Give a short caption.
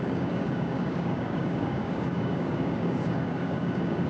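Jet airliner cabin noise in flight: a steady rush of engine and airflow noise with a constant low hum and a faint high whine.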